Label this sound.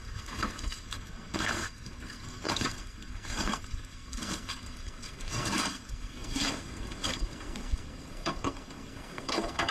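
knocking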